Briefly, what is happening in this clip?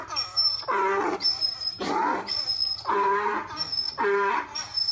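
Donkey braying loudly: a long unbroken run of hee-haw cycles.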